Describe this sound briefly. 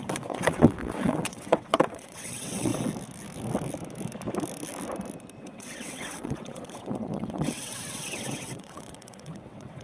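Wind buffeting the microphone over water lapping against a kayak's hull at sea.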